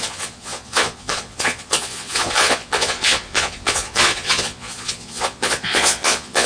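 A deck of tarot cards being shuffled by hand: an irregular run of quick card slaps and rustles.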